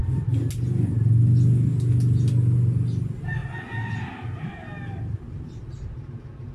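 A rooster crows once in the background, a long call of nearly two seconds starting about three and a half seconds in. Underneath is a low droning hum that is loudest in the first half, with a few sharp clicks.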